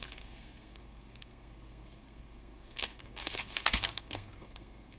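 Rustling and crinkling of a diamond painting canvas as hands press and slide over it. The noise comes in short bursts, most of them about two and a half to four seconds in.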